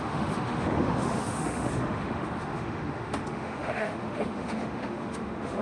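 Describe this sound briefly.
Indistinct voices over a steady hum of outdoor traffic noise.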